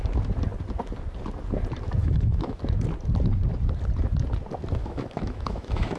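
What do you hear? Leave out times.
Horses walking on a dirt trail, their hoofbeats a loose, steady clip-clop.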